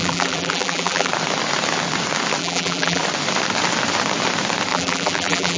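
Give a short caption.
Steady rain falling.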